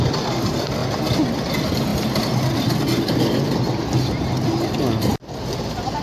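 Steady outdoor street noise with indistinct background voices, picked up on a phone microphone. About five seconds in, the sound cuts out abruptly for an instant, then resumes.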